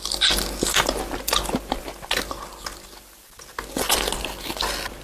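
Close-miked mouth sounds of a person eating smoked fish: a few scattered wet smacks and small crunches as she bites and sucks at a piece held to her lips.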